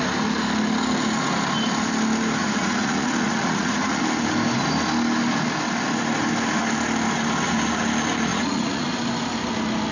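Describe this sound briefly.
Cotton candy machine running, its motor spinning the heated head in the bowl with a steady, even hum.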